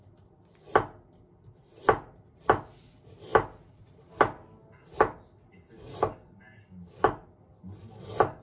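Ceramic knife slicing a lemon on a wooden cutting board: nine sharp knocks of the blade hitting the board, about one a second, starting about half a second in.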